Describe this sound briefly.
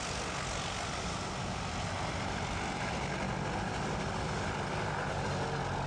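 Twin Otter's two PT6A turboprop engines running at taxi power.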